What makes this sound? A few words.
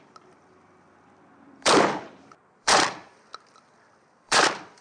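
gunshots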